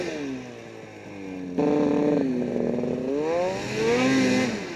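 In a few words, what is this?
snowmobile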